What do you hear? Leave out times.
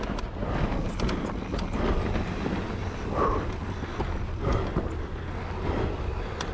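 Footsteps and scuffs on a dry, sandy dirt trail.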